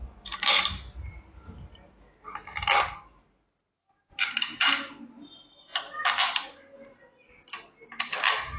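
Bolts clinking as they are set one by one into the clutch cover of a Hero Splendor motorcycle engine: a series of separate light metallic clinks.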